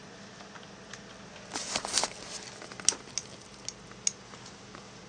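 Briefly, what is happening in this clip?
Computer keyboard keys being pressed.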